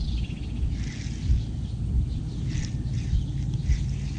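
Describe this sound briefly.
Outdoor ambience: a steady low wind rumble on the microphone, with scattered short bird calls over it.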